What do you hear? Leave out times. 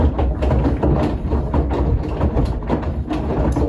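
Bosch front-loading washing machine drum turning a heavily loaded wash of wet laundry, the clothes tumbling with a dense run of soft thuds and knocks over a low rumble.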